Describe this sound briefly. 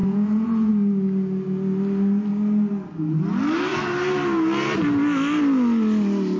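Lamborghini Huracán Performante's V10 engine revving hard while the car spins its wheels and drifts on snow.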